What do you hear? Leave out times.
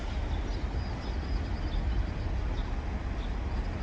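Steady low rumble and hiss of outdoor background noise.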